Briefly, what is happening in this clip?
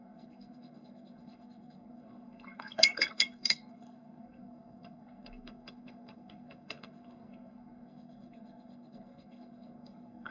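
A paintbrush rinsed in a glass water jar between colours.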